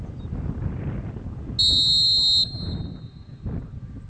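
Referee's whistle, one short steady blast of under a second, about halfway through, signalling that the penalty kick may be taken. Wind rumbles on the microphone throughout.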